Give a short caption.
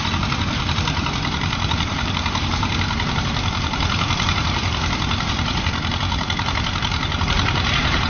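Vintage Allis-Chalmers tractor and pull-type combine running steadily as they work through a windrow of grain: a continuous low engine rumble with machinery noise over it.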